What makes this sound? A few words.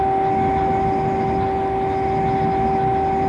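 CNC lathe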